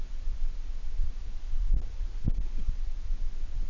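Wind buffeting a camera microphone: a loud, low, uneven rumble. A couple of knocks from handling or footsteps stand out, the sharpest about two and a half seconds in.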